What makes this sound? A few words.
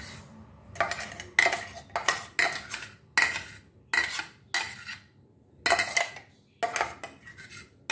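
spoon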